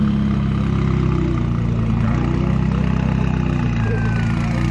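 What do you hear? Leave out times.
McLaren twin-turbo V8 idling steadily, a deep even drone, with people chatting in the background.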